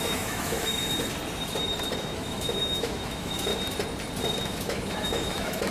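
Packaging conveyor line and machinery running: a steady mechanical hum with a continuous high whine. From about two and a half seconds in come sharp knocks, roughly two a second.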